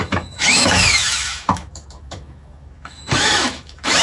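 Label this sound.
cordless drill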